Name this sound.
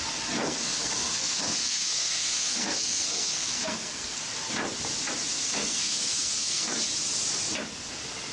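steam locomotive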